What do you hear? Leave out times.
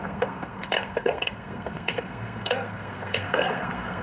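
Footsteps on a pavement while walking.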